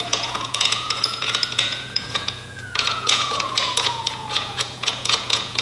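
Ratchet wrench clicking as the handlebar clamp bolts on a dirt bike's triple clamp are run in: a few scattered clicks, then a quick, even run of clicks from about halfway through.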